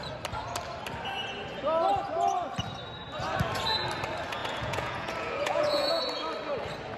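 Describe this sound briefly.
Voices of players and spectators calling and shouting in a large echoing sports hall during an indoor volleyball rally. Sharp ball contacts and short high squeaks of shoes on the court floor come through the voices many times.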